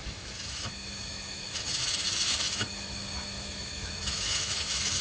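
Stick welding on a broken pinion gear's teeth: the electrode arc crackles and hisses in two short runs of about a second each, laying weld to rebuild the teeth. A steady low hum runs underneath.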